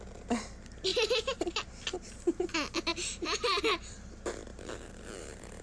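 A child laughing and giggling in a run of short, high-pitched bursts, from about a second in until about four seconds in.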